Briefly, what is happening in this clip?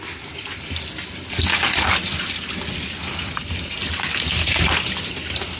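Water running from a tap onto a fish-cleaning table, with scattered sharp knocks and scrapes of knives and fish on the cutting boards as tilapia are scaled and filleted.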